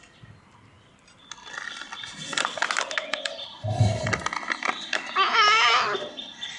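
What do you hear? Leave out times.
A cat eating wet food from a metal bowl while a food pouch is squeezed and handled, with scattered clicks and rustles.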